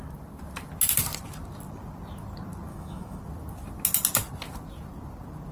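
Ratchet head of a click-type torque wrench clicking in two short runs, three or four clicks about half a second in and about five around three and a half seconds in, as the handle is swung back between pulls while tightening a motorcycle's sump plug.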